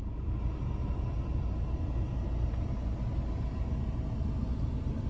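Steady low vehicle rumble heard inside a parked van's cab, with a faint steady hum above it.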